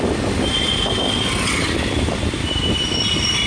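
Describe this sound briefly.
Rumbling road and wind noise from riding along a road in a moving vehicle, with wind buffeting the microphone. Thin high whistling tones come and go over it.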